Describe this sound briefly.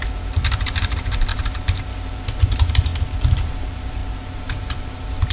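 Computer keyboard being typed on in two short runs of key clicks.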